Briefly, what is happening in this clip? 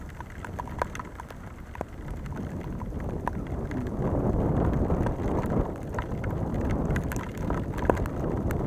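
Bicycle ridden through heavy rain on a wet street.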